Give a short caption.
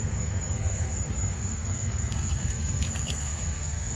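Insects in the trees and grass droning steadily on one high pitch, over a constant low outdoor rumble.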